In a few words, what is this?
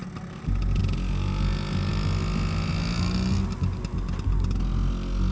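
scooter engine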